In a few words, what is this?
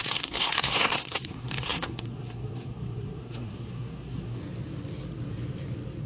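card pack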